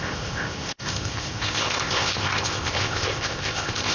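Crinkling and rustling with small clicks, about two seconds long, as wooden clothespins are handled and clipped onto the edge of a glued paper-and-lace craft board. The sound cuts out for an instant about a second in.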